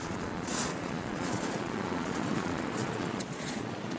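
Steady rushing outdoor noise, with a brief louder rustle a little under a second in.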